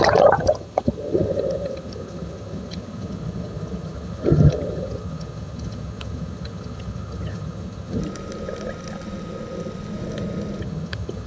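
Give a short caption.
Muffled underwater sound through an action camera's waterproof housing on a breath-hold dive.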